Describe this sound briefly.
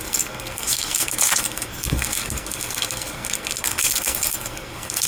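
Foil-lined Topps Stadium Club card-pack wrappers crinkling and tearing as packs are opened and handled, in irregular crackles with a few soft thumps.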